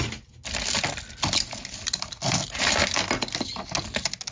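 Costume jewelry handled and untangled by hand: beads, chains and a shell pendant clicking and rattling together in a fast, irregular run of small clicks.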